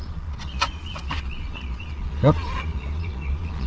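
A few sharp clicks of plastic and metal steering-wheel parts being handled, about a second in, over a steady low rumble, with birds chirping faintly in the background.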